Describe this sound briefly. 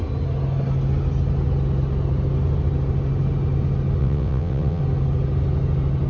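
Helicopter in cruising flight heard from inside the cabin: a steady, loud drone of engine and rotor with a strong constant low hum.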